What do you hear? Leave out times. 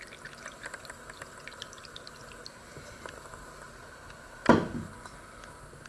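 Liquid poured into a ceramic mug, with small clinks and ticks.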